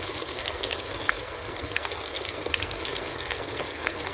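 Spice-coated fish frying in a pan of hot oil: a steady sizzle with many small crackles and pops.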